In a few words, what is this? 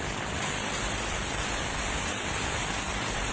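rain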